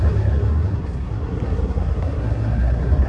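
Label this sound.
truck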